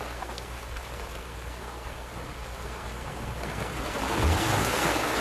頭城鎮龜山里, Yilan County - Rocks and waves
Sitting on the rocks, Rocks and waves, Sound of the waves, Very hot weather, There are boats on the distant sea
Zoom H6+ Rode NT4
29 July 2014, ~16:00